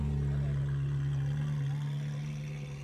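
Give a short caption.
Ferrari 458 Italia's naturally aspirated V8 running at low revs as the car pulls slowly past and away. The note grows louder as the car passes.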